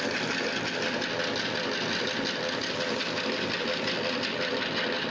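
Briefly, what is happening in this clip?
Electric-motor-driven screw oil expeller running steadily while pressing sunflower seed: a loud, continuous mechanical noise from the motor, belt and press.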